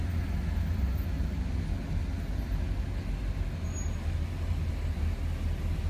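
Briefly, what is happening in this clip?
City street traffic: a steady low engine rumble from slow-moving cars, trucks and buses, swelling a little now and then as vehicles pass or pull away.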